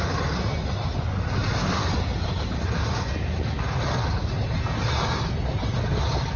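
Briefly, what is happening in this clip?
Double-stack intermodal freight cars rolling past: a steady heavy rumble of steel wheels on rail.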